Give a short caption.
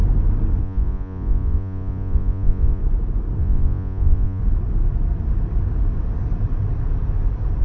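A car on the move: a steady low rumble of road and engine noise with tyre hiss.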